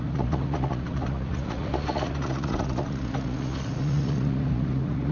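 X-99 sailboat under way in light wind: steady wind and water noise with irregular light knocks and clicks, over a steady low hum.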